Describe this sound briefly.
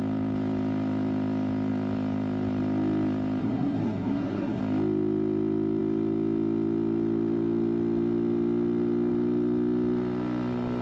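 Kawasaki Z125's 125cc single-cylinder four-stroke engine running through an aftermarket Delkevic exhaust while riding at cruising speed.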